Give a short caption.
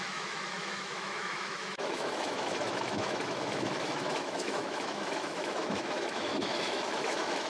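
Heavy rain beating on a car's windshield and roof, heard from inside the car, with many sharp taps of drops on the glass over a steady rush.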